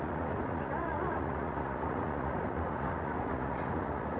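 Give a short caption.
Steady road and engine noise inside a moving car's cabin while driving.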